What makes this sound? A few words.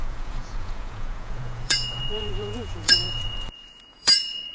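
clink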